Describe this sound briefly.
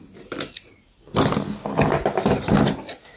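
Cardboard jigsaw puzzle pieces being handled and shuffled on a table.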